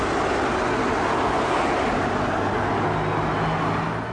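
Road traffic on a city street: a steady noise of cars driving by, with a low engine hum that grows in the second half as a vehicle comes closer.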